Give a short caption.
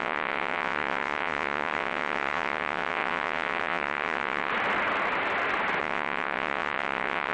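A large crowd giving a standing ovation, clapping in a dense, steady mass at the close of a speech.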